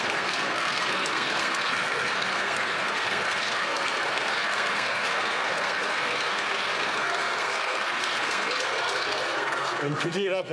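Many people in a large chamber applauding steadily, a dense sound of clapping hands with voices mixed in.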